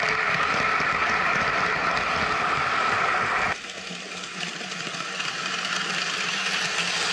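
HO-scale model freight train, a Roco Renfe Class 307 diesel hauling tank wagons, running steadily on the layout's track close by. The sound drops suddenly about four seconds in, then slowly grows louder again as the train approaches once more.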